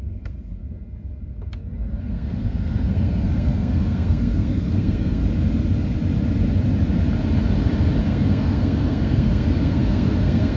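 Two light clicks of climate-control buttons, then the BMW F30's heater and A/C blower fan ramps up to full speed over about a second and a half and runs steadily with air rushing from the vents. A further button click comes near the end.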